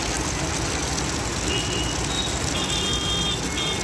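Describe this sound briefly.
Street traffic in the rain: a steady wash of noise from vehicles and the wet road.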